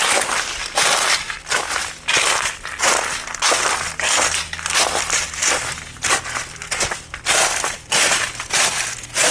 Sound effects > Human sounds and actions
Footsteps through Leaves Steady Pace
Footsteps through leaves at a slow steady pace. Recorded with a ZOOM H6 and a Sennheiser MKE 600 Shotgun Microphone. Go Create!!!